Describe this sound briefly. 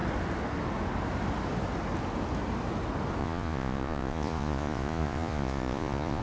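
Low steady drone of a passing container ship under the rush of its bow wave and wash, with wind buffeting the microphone.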